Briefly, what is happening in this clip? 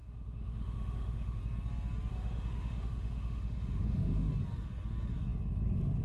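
A vehicle's engine running, heard from inside the cab.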